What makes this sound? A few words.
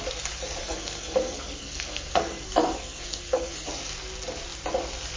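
frying pan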